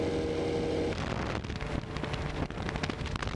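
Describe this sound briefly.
Ultralight trike's engine and propeller running steadily in cruise flight, with airflow noise.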